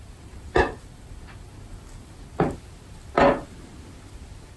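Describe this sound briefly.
Metal table knife clinking against the bottom and sides of a glass baking dish while swirling through batter: about seven sharp taps at uneven intervals.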